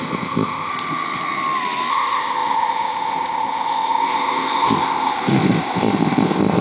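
Radio-controlled model airplane's motor and propeller whining as it taxis on the road, one thin tone that wavers and slowly drops in pitch with the throttle. Rough crackly noise underneath grows louder near the end.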